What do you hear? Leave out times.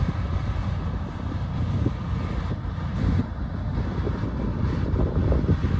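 Shantui DH17 C2 crawler bulldozer's diesel engine running under load as the blade pushes earth, a continuous low drone that swells and eases as it works.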